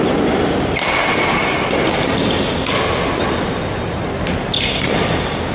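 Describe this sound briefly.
Badminton rackets hitting a shuttlecock back and forth in a rally.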